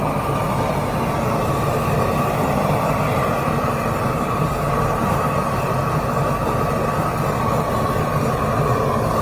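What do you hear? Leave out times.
Propane roofing torch burning steadily, its flame aimed at iced pavers to melt the ice; the flame noise wavers slightly in pitch.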